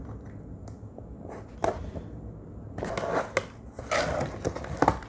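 Cardboard shipping box being opened by hand: faint scrapes and a single sharp knock, then, about three seconds in, a stretch of rustling and crackling as the flaps and packing are pulled open.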